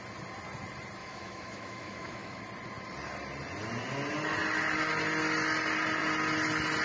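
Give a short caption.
A vehicle engine over a steady drone.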